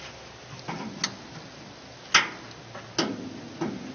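A few sharp electrical clicks and snaps, about five spread over the few seconds with the loudest in the middle, as a wire is touched to the Meyer plow's solenoid terminals to make sparks while testing the solenoid's grounding.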